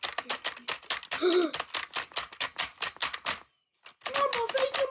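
Rapid, even tapping or clicking, about six strokes a second, which stops briefly a little under four seconds in. Near the end a voice hums a steady tune in a few held steps over the tapping.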